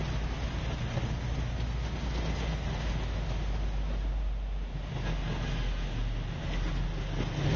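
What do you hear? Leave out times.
A vehicle running along a wet road: engine and tyre noise from the ride.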